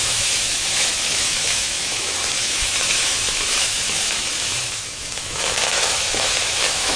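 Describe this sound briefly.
Cold cooked basmati rice and mushrooms sizzling steadily as they stir-fry on high heat in a wok, with occasional scrapes and clicks of a wooden spatula against the pan.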